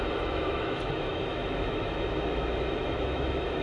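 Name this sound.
CB radio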